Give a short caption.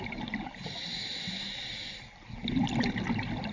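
Scuba diver breathing underwater through a regulator: a hissing inhale.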